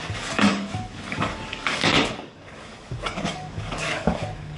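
Cardboard shipping box being opened by hand: packing tape torn off and the flaps pulled open. There are two loud, sudden rips, about half a second and two seconds in, with quieter cardboard knocks and rustles between.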